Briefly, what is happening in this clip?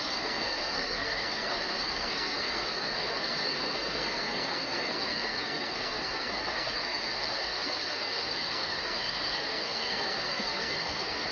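Steady night chorus of crickets: a continuous, even trill with a fast pulsing high buzz above it.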